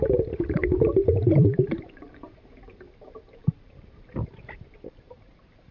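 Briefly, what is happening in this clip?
Water splashing against a camera as a freediver ducks under the surface.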